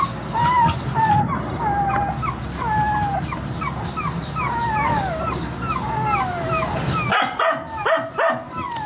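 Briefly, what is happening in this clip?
Puppies whining and whimpering in many short, falling cries over a low steady rumble.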